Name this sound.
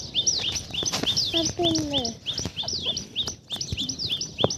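bird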